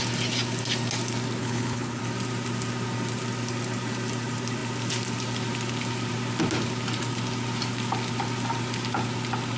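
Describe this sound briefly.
Stir-fry of egg, onion, chicken and broccoli sizzling in a nonstick frying pan, stirred with wooden chopsticks that click and scrape against the pan.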